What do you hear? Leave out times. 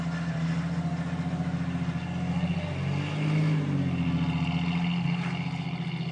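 Old Jeep Cherokee's engine revving up and down again and again as it spins its wheels in snow.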